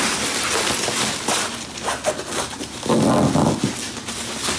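Fabric and straps of a loaded ULA Catalyst backpack rustling and scraping as they are handled, with a louder rub about three seconds in.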